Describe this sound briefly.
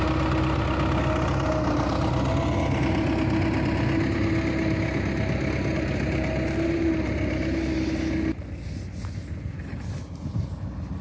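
Diesel engine of a wheeled tractor-backhoe loader running steadily with a droning hum.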